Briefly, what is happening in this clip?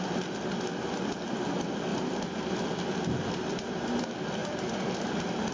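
Countertop blender running steadily on its low setting, blending chile peppers for the tamale salsa.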